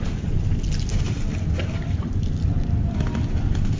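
Outdoor waterside ambience: low wind noise on the microphone with water lapping against the wharf.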